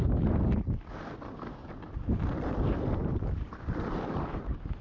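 Wind buffeting the microphone of a camera on a downhill skier, rising and falling every second or so, with the hiss and scrape of skis sliding over snow beneath it.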